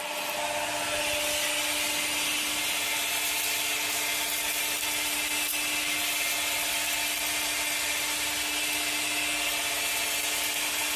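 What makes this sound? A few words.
plastic shredder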